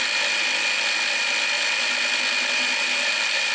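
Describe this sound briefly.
Usha Dream Maker 120 computerized sewing machine running, stitching embroidery patterns with a steady high whine.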